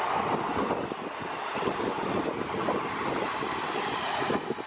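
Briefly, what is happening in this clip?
Passenger coaches of an express train passing close by at about 96 km/h: a loud, steady rush of wheels on rail with a rapid, irregular clickety-clack of wheels knocking over rail joints.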